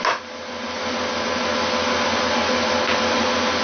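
Two sharp clicks right at the start as the solder-collection canister of a Hakko-808 desoldering gun is handled, then a steady low hum in the background with one faint click about three seconds in.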